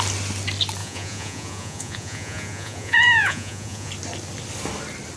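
A day-old kitten mewing once, a short high cry a little past halfway that rises and falls in pitch.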